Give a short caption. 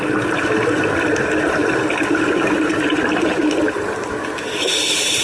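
A scuba diver breathing through a regulator heard underwater.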